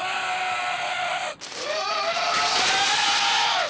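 Screaming on a horror-film soundtrack: two long, wavering cries, the second starting about one and a half seconds in.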